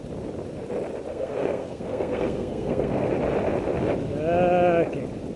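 Skis hissing and scraping through snow as the skier turns between trees. About four and a half seconds in comes a short, wavering voiced cry from the skier, lasting under a second.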